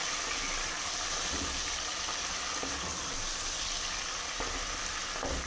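Raw chicken pieces sizzling in hot oil with fried onions in an open pressure cooker, stirred and turned with a wooden spatula; a light knock about five seconds in.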